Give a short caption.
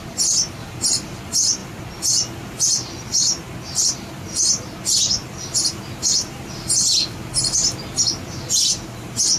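Sparrow chicks chirping from a nest box.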